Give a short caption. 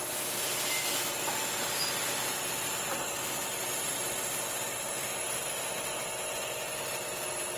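Paper pulp egg tray production line running: a loud, steady machine hiss and hum with a few steady tones.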